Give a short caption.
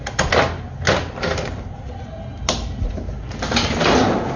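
Sharp clicks and knocks of a hand working the Bajaj Pulsar 220's ignition key and controls, a few at irregular intervals.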